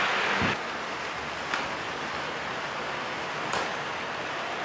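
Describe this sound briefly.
Model trains running on layout track.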